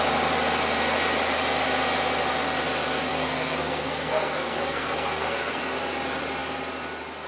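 Fendt 820 Vario tractor running steadily under load while injecting slurry, a continuous engine drone with hiss. The sound fades out near the end.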